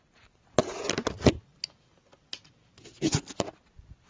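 Handling noise from a phone camera being moved and set down on a desk: two clusters of clicks, knocks and scrapes, about a second in and again about three seconds in.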